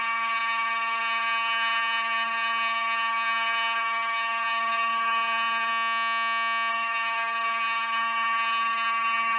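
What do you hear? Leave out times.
Simplex 2903-9833 fire alarm horn sounding continuously on one steady, unpulsed tone. It starts abruptly and cuts off abruptly.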